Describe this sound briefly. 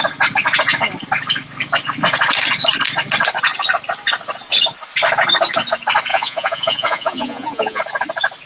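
Indistinct voices and crackling, rustling noise from an outdoor phone microphone, compressed by a live-stream link.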